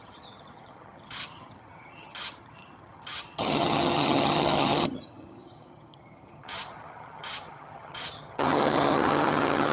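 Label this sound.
pressure washer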